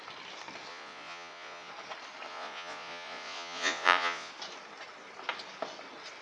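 Wooden spatula stirring corn kernels into thick gravy in a pan, with scattered light clicks and a couple of sharper knocks about three and a half seconds in.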